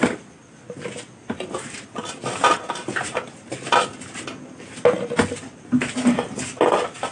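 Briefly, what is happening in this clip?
Irregular light knocks, clinks and rustles of baked litti being broken open, dipped into a small steel bowl of ghee and set down on a plastic plate.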